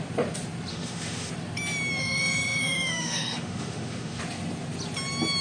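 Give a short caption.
Unweaned kitten mewing in thin, high-pitched cries.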